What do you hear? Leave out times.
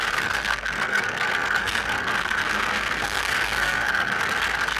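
Wind rush and constant rattling from a bike-mounted action camera on a mountain bike descending a rough dirt trail, jolted by the bumps. A steady high whine runs through it.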